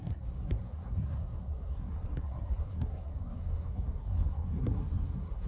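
Car driving along, heard from inside the cabin: a steady low rumble of road and wind noise, with a few faint light knocks.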